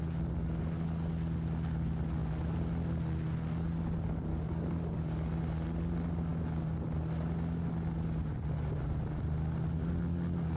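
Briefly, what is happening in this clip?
ArduCopter multirotor drone's electric motors and propellers humming steadily, heard from a camera on board.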